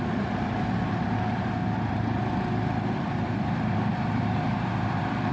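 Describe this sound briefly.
Motor grader's diesel engine running steadily under load, its note changing abruptly several times.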